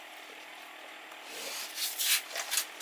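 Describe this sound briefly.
A Rottweiler sniffing and snapping at a small fish dangled in front of its nose, in clusters of quick, sharp sniffs.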